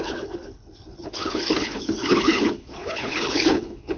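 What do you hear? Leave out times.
Electric motor and gear drivetrain of a radio-controlled off-road truck whirring as it crawls over rocks, stopping and starting many times.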